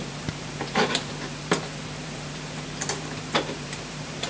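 Scattered small clicks and light taps as a connecting rod and its tiny nut are fitted onto a wheel crank pin of a 3D-printed model locomotive chassis, over a faint steady hum.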